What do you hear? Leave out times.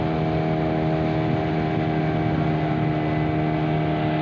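A small river boat's motor runs steadily.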